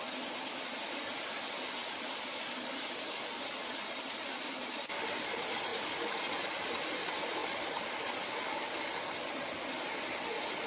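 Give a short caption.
Sawmill machinery running.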